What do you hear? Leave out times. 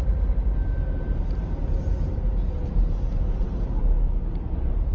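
Scania R450 truck heard from inside the cab while pulling away and driving slowly: a steady low rumble of its 13-litre straight-six diesel engine and the road.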